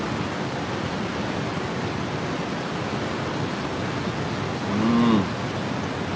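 Steady outdoor rushing noise, with a single short hummed 'mm' from a man tasting food about four and a half seconds in, rising and falling in pitch.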